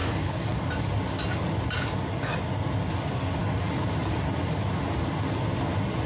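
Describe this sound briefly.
Stir-frying in a wok: oil sizzling steadily while a metal spatula scrapes and clinks irregularly against the pan as the food is turned.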